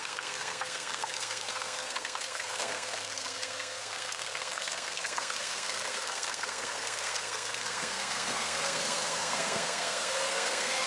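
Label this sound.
off-road vehicle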